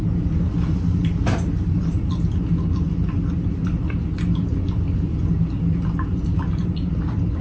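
Close-up chewing of a dense gummy bear: soft wet mouth sounds and small scattered clicks, a sharper click about one and a half seconds in, over a steady low hum.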